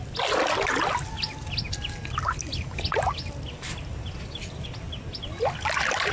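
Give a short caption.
Shallow river water splashing and sloshing in about a dozen short, irregular bursts.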